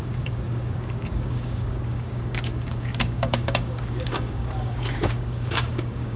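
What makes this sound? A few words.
carburetor spacer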